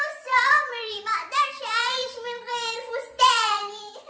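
A young girl singing in a high voice, in phrases with long, wavering held notes.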